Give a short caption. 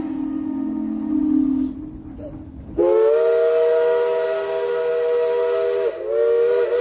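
Shay steam locomotive whistles blowing long blasts.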